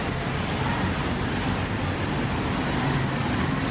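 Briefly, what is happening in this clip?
Steady street traffic noise: vehicle engines running and passing on a busy road, with a continuous low hum.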